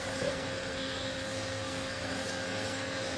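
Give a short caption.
Steady mechanical hum with faint constant tones inside a car.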